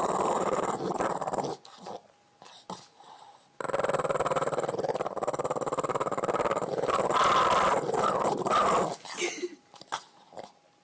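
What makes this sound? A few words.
dog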